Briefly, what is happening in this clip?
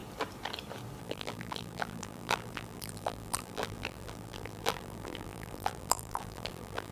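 Close-miked chewing of a chicken mayonnaise sandwich on soft white bread with lettuce: a steady run of small wet clicks and crunches.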